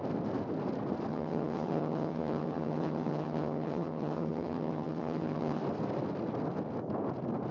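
Steady wind rushing over the microphone of a moving motorbike, mixed with its road noise.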